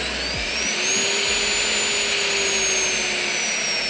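FEIN KBC 36 compact magnetic drill's 1,200 W brushless motor running with no load. Its whine rises as it spins up after being switched on, holds for a moment, then drops slowly in pitch in the second half as the speed is turned down.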